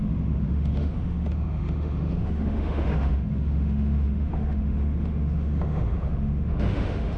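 Volvo EC210CL excavator's diesel engine running steadily under load while the bucket works the refrigerator's wreckage, with two short crunching bursts, about two and a half seconds in and again near the end.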